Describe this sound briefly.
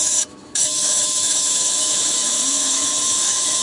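Cordless drill spinning a wire cup brush against the aluminium barrel of a three-piece wheel, scrubbing old silicone sealant off down to bare metal. The drill runs steadily, with several brief stops and a few shifts in pitch.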